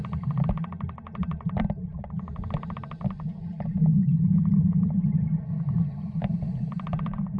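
Scuba regulator breathing heard underwater: three bouts of crackling exhaust bubbles, the last near the end, over a steady low rumble.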